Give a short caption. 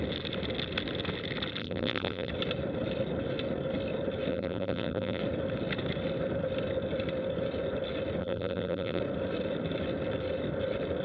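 Steady drone of a vehicle moving along a paved road.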